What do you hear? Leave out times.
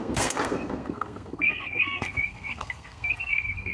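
Shotgun shots fired over and over, often several in quick succession, over continual loud duck quacking and calling.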